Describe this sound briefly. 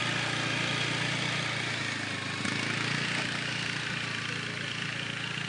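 Quad bike (ATV) engine running steadily, growing fainter as it moves away.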